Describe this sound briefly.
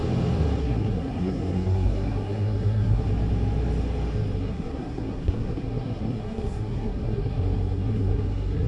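Mercedes-Benz Citaro C2 LE city bus's diesel engine and Voith automatic gearbox, heard from inside the passenger cabin. The bus accelerates.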